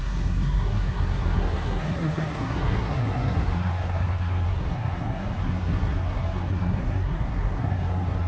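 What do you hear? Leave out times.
Street traffic: cars passing on a road.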